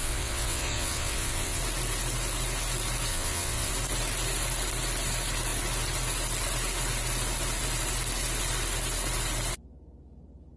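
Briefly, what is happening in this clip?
Pork strips and onions frying in a skillet: a steady sizzling hiss.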